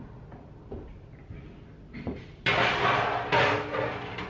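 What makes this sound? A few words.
oven door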